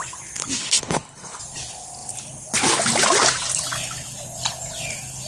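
Shallow pond water splashing and trickling as a fishing net is gathered up by hand. A single sharp click comes about half a second in, and a louder stretch of splashing follows a little before the middle.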